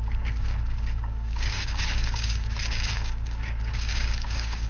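Tracked Small Unit Support Vehicle running, a steady low engine rumble under crackling, crunching noise that grows denser about one and a half seconds in.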